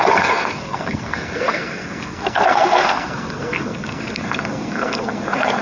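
Water splashing in two short bursts as a hooked barbel thrashes near the surface, with a few light clicks in between.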